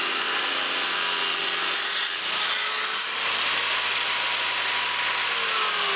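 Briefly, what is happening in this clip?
Wet tile saw's diamond blade cutting through a small silver ore rock: a loud, steady whine with a grinding hiss, its pitch wavering slightly as the rock is fed through.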